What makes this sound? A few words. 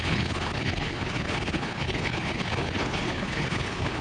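freight train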